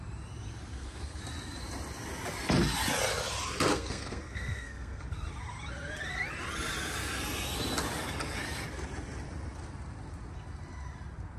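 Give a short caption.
Arrma Mojave 4S RC short-course truck's brushless electric motor whining up and down in pitch as it makes two runs at a wooden ramp.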